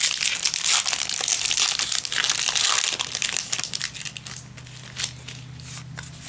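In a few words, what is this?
booster pack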